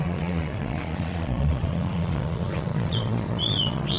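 Outdoor garden ambience: a steady low hum under faint background noise, with a small bird chirping twice near the end.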